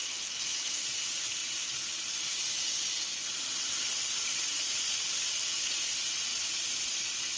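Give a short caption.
Beef fillet steak sizzling in butter and oil in a frying pan: a steady hiss of bubbling fat.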